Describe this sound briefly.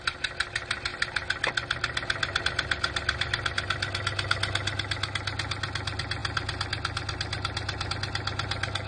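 Homemade three-cylinder, single-acting pneumatic engine with a rotary valve, running on compressed air, its exhaust puffing in a fast, even rhythm.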